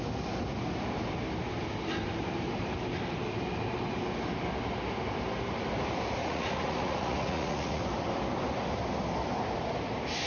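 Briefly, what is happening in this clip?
Osaka Municipal Subway 10A-series train pulling out of an underground station, its cars rumbling steadily past along the platform.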